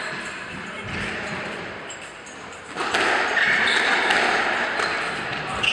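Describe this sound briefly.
Squash being played: the ball smacks against rackets and the court walls, echoing, with shoes squeaking on the wooden floor.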